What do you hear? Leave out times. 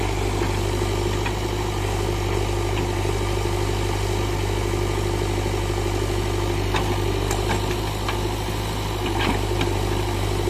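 JCB 3DX backhoe loader's diesel engine running steadily while the backhoe arm digs, with a few brief knocks of the bucket striking soil and stones.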